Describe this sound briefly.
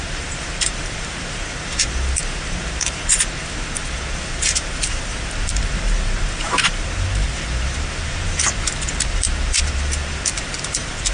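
Plastic Lego bricks clicking and clacking as pieces are handled and pressed together: faint, scattered sharp clicks.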